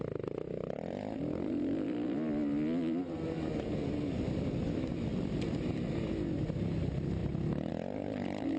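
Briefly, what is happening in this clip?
Motocross bike engine heard from the bike itself, revving hard and falling away again and again as the rider works the throttle and gears around the track.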